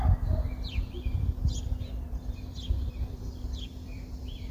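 A small bird chirping outdoors: short, high, falling chirps repeated about once a second, over a steady low rumble.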